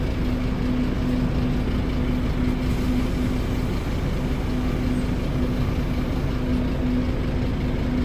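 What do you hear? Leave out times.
Scania K310UD double-decker bus running steadily in Drive, its DC9 five-cylinder diesel engine and ZF automatic gearbox heard onboard.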